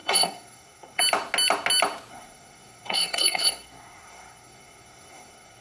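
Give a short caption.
Canon Pixma G4470 control panel beeping at each button press: short, high beeps, some single and some in quick runs of three.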